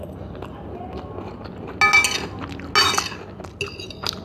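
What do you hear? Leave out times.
Metal fork clinking and scraping on a ceramic plate.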